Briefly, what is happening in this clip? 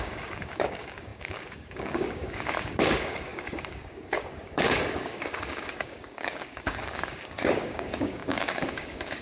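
Aerial fireworks bursting.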